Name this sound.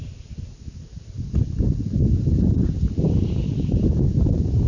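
microphone noise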